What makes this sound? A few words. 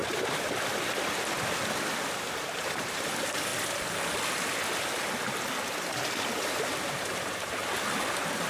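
ocean waves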